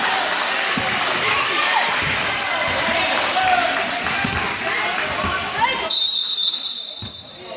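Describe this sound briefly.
Basketball being dribbled on a gym floor amid spectators' talk and shouts during a youth game.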